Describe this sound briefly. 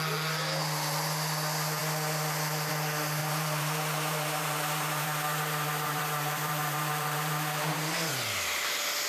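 Maxxt random orbital sander (5 mm orbit) running at full speed on rough-sawn wood: a steady motor hum with a hiss of abrasive on wood.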